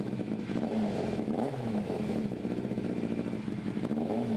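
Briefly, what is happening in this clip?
1996 Yamaha FZR600R's inline-four engine running through an early-1990s Yoshimura R&D slip-on exhaust, idling steadily with a few quick throttle blips.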